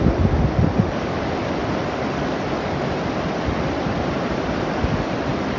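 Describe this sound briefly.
Clear, shallow stream running over stones and a rock ledge: a steady rush of water.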